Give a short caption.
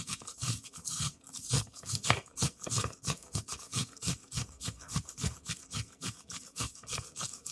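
Onion being grated on a stainless-steel box grater: quick, rhythmic rasping strokes.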